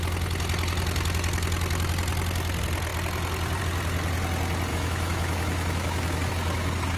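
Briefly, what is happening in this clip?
Diesel engine running steadily at constant speed, driving a BDW 8 vacuum compressor on a cement tanker.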